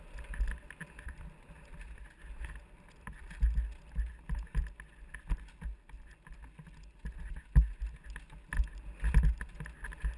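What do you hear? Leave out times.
Downhill mountain bike ridden fast down a dirt forest trail, heard from an action camera riding with it: steady wind and tyre rumble, broken by frequent knocks and rattles as the bike hits roots and bumps, several of them hard.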